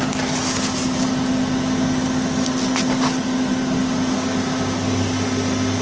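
Steady machine hum with a droning tone, with a few light handling knocks near the start and about two and a half seconds in; a lower hum joins about four and a half seconds in.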